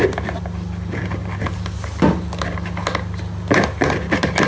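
Plastic sieve full of flour shaken and knocked against a plastic mixing bowl while sifting: scattered light taps and clicks, one about two seconds in and a quick cluster near the end, over a faint steady low hum.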